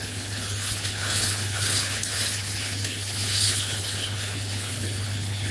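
Pull-back spring motors of Mechnimals battle toys whirring and ratcheting: a busy clicking gear noise with high whines that rise and fall.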